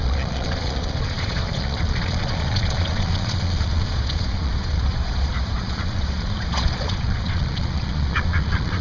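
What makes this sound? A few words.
duck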